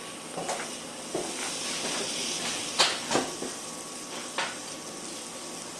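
Root beer fizzing steadily in an open can as foam rises out of the opening: the carbon dioxide rushing out as a Xanax tablet dissolves in the soda. A few short knocks and clicks sound over the fizz, the loudest about two and a half seconds in.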